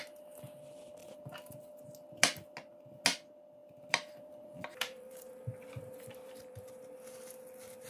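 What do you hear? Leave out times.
Kitchen knife chopping white button mushrooms into cubes on a wooden cutting board.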